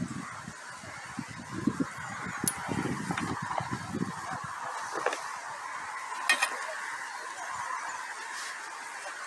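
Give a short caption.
Geese honking faintly and almost continuously across the water.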